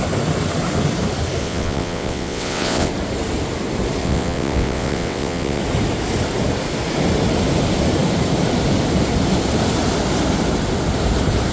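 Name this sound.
ocean surf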